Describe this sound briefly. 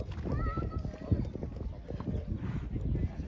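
Outdoor court ambience: wind rumbling on the microphone and faint distant voices.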